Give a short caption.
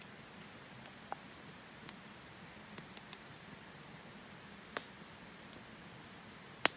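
Wood campfire crackling.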